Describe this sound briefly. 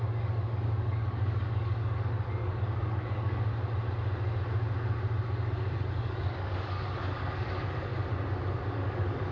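Diesel freight train passing.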